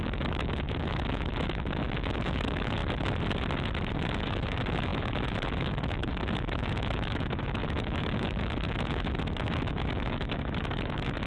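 Motorcycle cruising at steady highway speed: loud, steady wind rush on the microphone over the drone of the engine.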